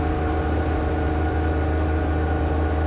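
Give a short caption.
John Deere 1025R compact tractor's three-cylinder diesel engine running steadily at low speed.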